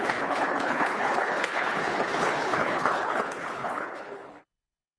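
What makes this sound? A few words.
applause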